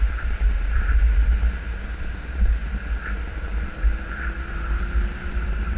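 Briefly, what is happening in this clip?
Wind buffeting the microphone while travelling along a paved road: a steady, flickering low rumble over a faint steady hiss.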